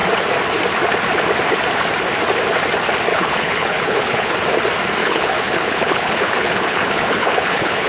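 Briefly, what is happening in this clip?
Small rain-swollen mountain creek rushing and splashing steadily down a rocky bed in little cascades.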